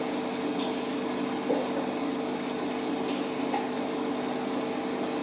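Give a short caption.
Aquarium pump and filter running steadily: a constant hum over the sound of moving water, with a few faint ticks.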